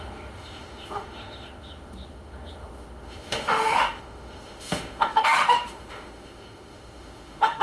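Chicks peeping in a quick run of short, high notes over the first few seconds, then a domestic hen clucking loudly in three bursts, the middle one the loudest. A single sharp click comes just before the second burst.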